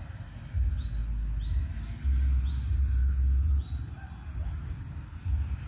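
A bird calling a quick series of short, high, rising notes, about a dozen over a few seconds, over gusts of wind rumbling on the phone's microphone.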